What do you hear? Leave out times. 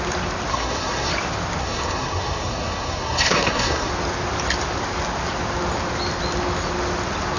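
Water sloshing and trickling in a plastic bucket as a hand holds a flashlight under the water.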